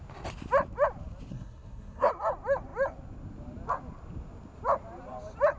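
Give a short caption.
Dog barking: about ten short, sharp barks in clusters.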